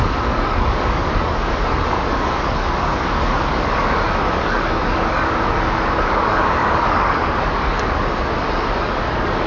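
Steady outdoor background noise: a low rumble and hiss with a faint steady hum, and one brief tick about seven and a half seconds in.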